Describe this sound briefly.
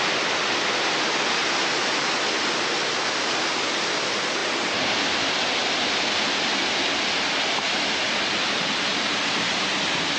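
Rocky river tumbling over boulders in small waterfalls and white-water rapids: a loud, steady rush of water that shifts slightly in tone a few times.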